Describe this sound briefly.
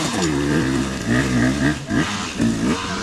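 Dirt bike engines revving hard, the pitch swinging up and down again and again as the throttle is opened and eased on a steep, rutted climb.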